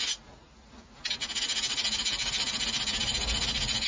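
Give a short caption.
A metal turning-tool blade being honed by hand.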